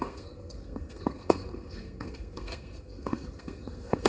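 Tennis rally on a clay court: sharp pops of the ball coming off racket strings and bouncing, the loudest about one and a half seconds in and just before the end, over a steady low rumble.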